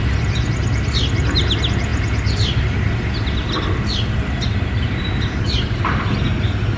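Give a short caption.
Small songbirds around a backyard seed feeder calling.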